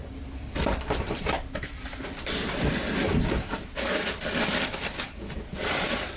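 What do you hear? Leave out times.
Tissue paper crinkling and rustling as a sneaker is pulled out of its wrapping in a cardboard shoebox.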